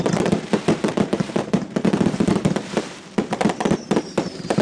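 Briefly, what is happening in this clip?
Fireworks display going off.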